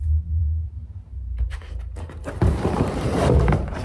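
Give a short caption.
Books and packaging being handled: rustling with a few dull thuds as one book is put away and the next is picked up.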